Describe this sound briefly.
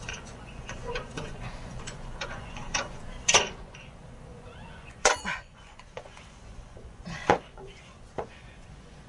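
Irregular sharp metallic clinks and taps of a wrench and steel air-line fittings as a replacement air dryer is fitted under a truck chassis, over a steady low background noise.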